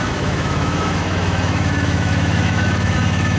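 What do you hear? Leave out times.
Small gas engine of a tracked power concrete buggy running steadily while the buggy tips concrete out of its tub. The engine's pitch wavers a few times.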